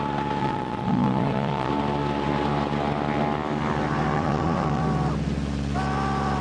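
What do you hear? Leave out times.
Radial engine of a Boeing Stearman biplane running steadily in flight, a continuous even-pitched note whose pitch steps slightly a couple of times.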